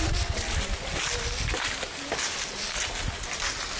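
Footsteps on grass strewn with dry fallen leaves: several steps about half a second apart, each with a light crackle of leaves.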